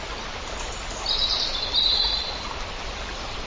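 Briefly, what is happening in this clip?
Songbirds chirping and singing in short, high phrases scattered throughout, over a steady soft hiss.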